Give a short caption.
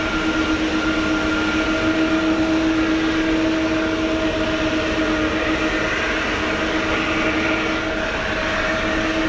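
Twin turbofan engines of a Boeing 777-200ER running at low taxi power as the airliner rolls slowly by: a steady whine with a constant tone over a broad rush of engine noise.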